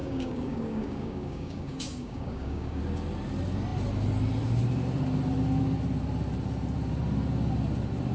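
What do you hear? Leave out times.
Inside a New Flyer D60LF articulated diesel bus under way.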